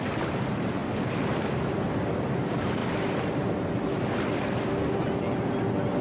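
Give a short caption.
Small sea waves breaking and washing up over sand and low rocks.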